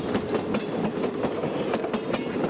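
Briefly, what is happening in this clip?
Railway passenger cars rolling past at close range: steel wheels rumbling on the rails with a run of sharp clicks and clacks as they cross the rail joints.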